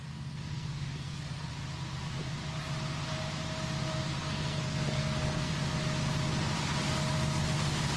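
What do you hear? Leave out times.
Diesel engines of approaching CN freight locomotives, EMD SD75I units, running under power as the train nears, with a low engine hum and rushing rail noise growing steadily louder.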